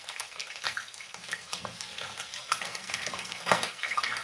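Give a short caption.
Boiled meat sizzling in hot oil in a frying pan, with scattered clicks and scrapes of a knife against the meat and pan.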